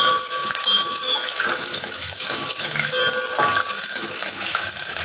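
Peanuts sizzling in hot oil in a stainless steel pot, stirred with a steel ladle that scrapes and clinks against the pot, which rings on.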